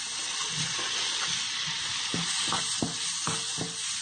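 Chopped tomatoes sizzling in hot oil and spice masala in a non-stick kadai, as a wooden spatula stirs through them with repeated scraping strokes against the pan.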